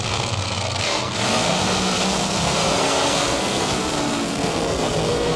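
Nitro-burning drag racing engines running at full power, a loud, dense engine sound that dips briefly about a second in and then swells and holds steady.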